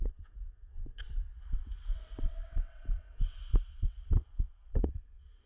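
Irregular low thumps and knocks, about two or three a second, with a sharp click about a second in.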